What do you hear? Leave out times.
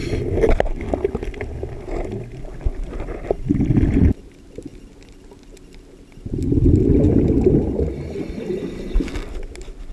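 A diver's breathing heard underwater.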